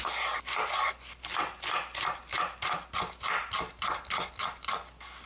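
Kitchen knife chopping a green onion on a wooden cutting board: a steady run of short knife strikes on the wood, about three a second, stopping shortly before the end.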